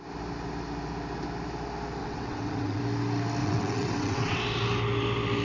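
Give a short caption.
Compact JCB tracked excavator's diesel engine running steadily under working load.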